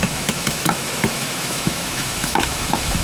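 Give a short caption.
Cleaver shaving the hard skin off a whole pumpkin against a wooden chopping block.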